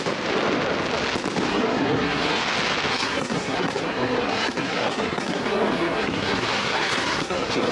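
Aerial fireworks display going off: a continuous crackle of bursting shells, dotted with many sharp bangs in quick succession.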